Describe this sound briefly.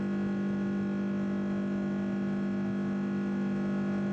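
Airbus A330-300's Rolls-Royce Trent 700 turbofan engines at climb thrust, heard inside the cabin beside the wing: a steady, loud drone with a strong low hum and several steady tones above it, unchanging throughout.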